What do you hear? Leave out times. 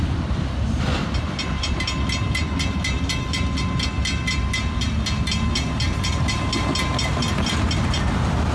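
Florida East Coast double-stack intermodal freight train rolling past, its wheels running on the rail.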